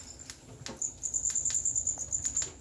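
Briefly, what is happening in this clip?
Farmed crickets chirping.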